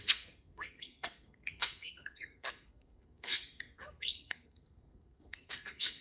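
Budgerigars chattering to each other: a quick string of short, high chirps and scratchy warbles, with sharper, louder calls about one and a half, three and a half and five and a half seconds in.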